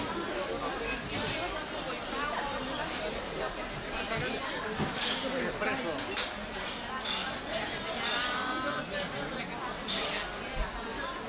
Marid, Plaza San Miguel - Mercado de San Miguel
(binaural) Entering and walking around the San Miguel market. the hall is packed. people getting their tapas, paellas, calamari sandwiches, sweets, coffees, wines, whatsoever and dining at the tables, talking, having good time.
Madrid, Spain, 29 November 2014